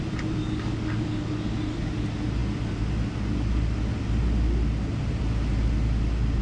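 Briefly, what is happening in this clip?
Cabin noise of a Boeing 777-200ER taxiing, heard from inside the cabin: its Rolls-Royce Trent engines at low thrust give a steady hum and rumble.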